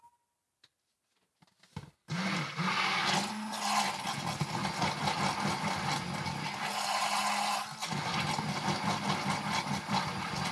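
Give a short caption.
Hand-held stick (immersion) blender running in a plastic pitcher of soap batter, mixing coconut fragrance oil into cold-process soap.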